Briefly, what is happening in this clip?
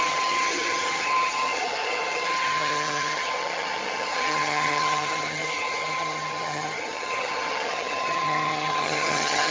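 Lupe Pure cordless stick vacuum running steadily as it is pushed over carpet, a rush of air under a steady high whine.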